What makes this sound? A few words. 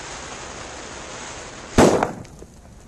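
firecracker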